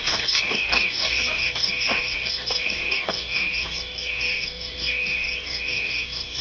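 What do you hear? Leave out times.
Insects chirping steadily.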